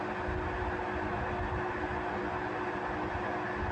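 Steady hiss with a faint, steady hum: room tone.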